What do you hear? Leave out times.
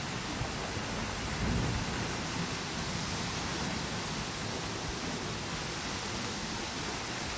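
Storm wind blowing across a tropical beach with ocean waves washing ashore and palm trees tossing.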